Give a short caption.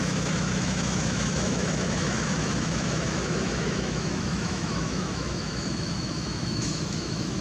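A steady low rumble with a continuous hiss over it.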